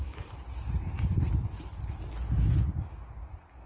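Footsteps of a person walking over grass and stone paving, with two low rumbles on the microphone about one and a half and nearly three seconds in.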